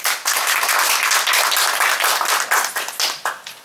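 A small group of people applauding, the clapping dense at first and dying away about three and a half seconds in.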